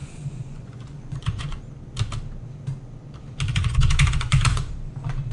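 Typing on a computer keyboard: a few scattered keystrokes, then a quick run of keys about three and a half seconds in.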